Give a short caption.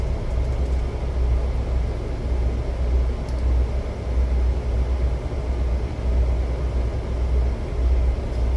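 Steady low rumble of a moving vehicle heard from inside the cabin: engine and tyre noise on the road.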